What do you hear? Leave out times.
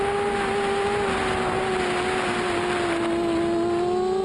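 Mini FPV quadcopter's motors and propellers whining steadily in flight, heard from on board with a rush of wind.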